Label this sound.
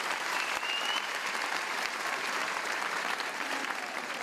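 audience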